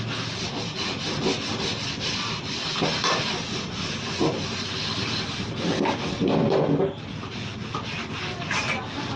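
A metal cooking pot scrubbed by hand with a scrubber: a steady scratchy rubbing. Steel utensils clank a few times, loudest in a cluster a little past halfway.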